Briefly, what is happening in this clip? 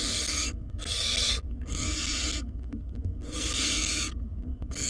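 Barn owl nestlings giving their rasping, hissing begging calls.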